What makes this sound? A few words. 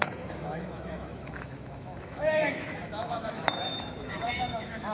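metal disc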